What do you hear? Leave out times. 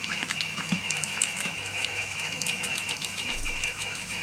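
Kitten licking a wet spill off a wooden chair seat: faint, quick little wet clicks of its tongue.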